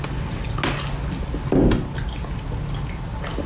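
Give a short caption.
A person eating close to the microphone.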